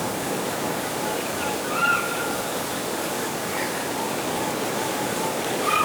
Peten, Guatemala - La Danta nature soundscape 3